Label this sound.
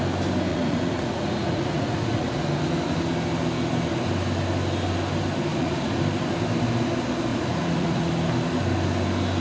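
machining center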